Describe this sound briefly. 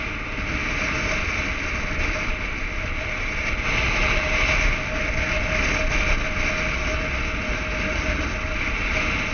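Yamaha XTZ 600 Ténéré's single-cylinder four-stroke engine running steadily at road speed, mixed with a constant rush of wind over the helmet-mounted camera.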